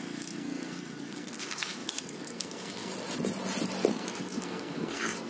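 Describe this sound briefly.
Plastic courier mailer bag crinkling and rustling in short bursts as it is handled and slit open with a utility knife, over a steady low hum.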